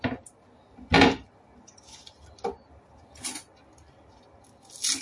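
Wooden chopping board and spring onions being handled on a kitchen counter: a few sharp knocks, the loudest about a second in, and a brief rustle near the end.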